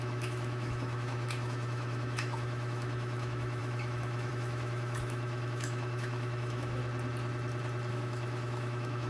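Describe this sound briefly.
A steady low electrical hum, with a few brief clicks and knocks of eating at a table, like a spoon against a ceramic bowl.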